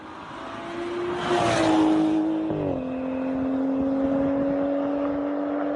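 Car with a loud modified exhaust accelerating hard past, loudest about two seconds in. The engine note drops with an upshift about a second later, then climbs steadily again as the car pulls away.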